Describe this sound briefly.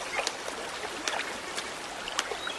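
Shallow stream water babbling and trickling over stones.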